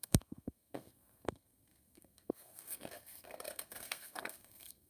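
Picture-book page being turned by hand: a sharp knock about a third of a second in and a few light taps, then about two seconds of paper rustling as the page is turned over.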